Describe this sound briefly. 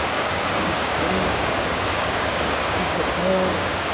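Steady rush of sea surf breaking on a boulder beach below a cliff.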